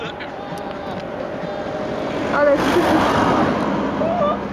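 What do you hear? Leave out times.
Long, high yells and screams of people during a bungee jump.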